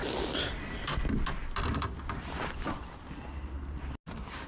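A few sharp knocks and clunks of gear being handled in a metal-floored fishing boat, with a low rumble beneath.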